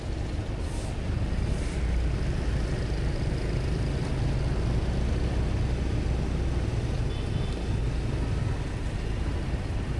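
Motorbike riding in town traffic: the steady sound of the engine and road noise with a low rumble, other motorbikes running close by.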